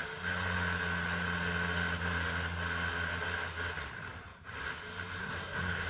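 An engine running steadily with a low hum, fading briefly about four and a half seconds in and then coming back. Three faint, very high, short chirps sound about two seconds in.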